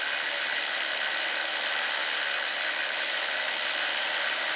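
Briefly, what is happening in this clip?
Two cordless impact drivers, a Milwaukee M18 compact brushless and an M12 Fuel, hammering together at a steady level while driving stainless steel lag screws into treated 6x6 lumber with no pilot holes. The work is a heavy load for both tools, and the M12 slows slightly under it while the M18 keeps its speed.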